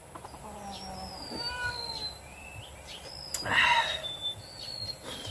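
Cat meowing several times, the loudest and harshest meow a little past halfway through, with thin high chirps in between.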